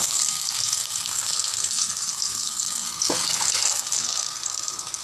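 Hot cooking oil sizzling and crackling in a steel wok as batter-coated susiyam fritters fry and are scooped out with a slotted metal spoon. There are two short knocks, one at the start and one about three seconds in, and the sizzle dies down toward the end.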